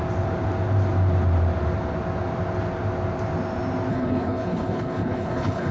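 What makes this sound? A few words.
metro train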